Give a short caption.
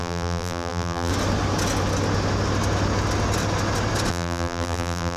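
Steady engine drone and road noise inside the cab of a 1977 Ford F-250 pickup while it is driving, with a low even hum under a rushing noise.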